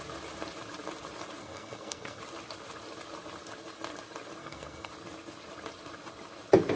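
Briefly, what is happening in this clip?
Tomato puree and onions sizzling steadily in hot oil in a pot.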